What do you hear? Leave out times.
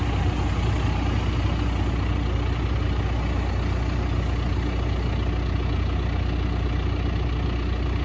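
Diesel engine of a skid-steer loader running steadily, heard from inside its operator's cab, with a constant low hum.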